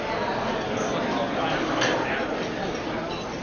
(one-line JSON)
{"title": "Safeco Cafeteria - Cafeteria", "date": "1998-10-26 11:37:00", "description": "The sound level gradually builds as a big corporate lunch room fills up. What begins as individual diners morphs into an amorphous sea of white noise, a comforting wash of undifferentiated humanity.\nMajor elements:\n* Patter\n* Dishes, glasses and silverware\n* Chairs and trays\n* Ice dispenser\n* Microwave ovens\n* A cellphone\n* One diner realizes she's being recorded", "latitude": "47.66", "longitude": "-122.31", "altitude": "62", "timezone": "America/Los_Angeles"}